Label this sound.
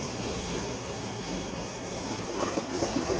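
ocean waves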